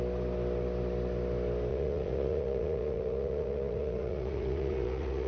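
Subaru WRX's turbocharged flat-four idling steadily while still cold, heard close at the exhaust tip.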